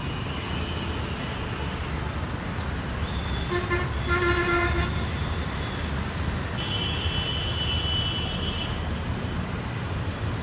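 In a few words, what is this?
horn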